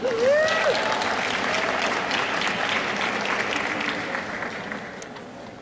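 Audience applauding, with a short cheer from one voice right at the start; the clapping fades out over about five seconds.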